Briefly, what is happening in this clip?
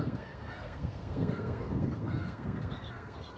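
A large flock of snow geese calling, many short honks overlapping into a continuous clamour without a pause.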